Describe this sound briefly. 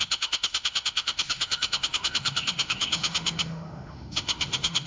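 Oriental dollarbird giving a loud, rapid, harsh rasping chatter that keeps going.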